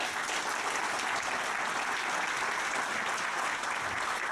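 Audience applauding: many hands clapping in a dense, steady wash.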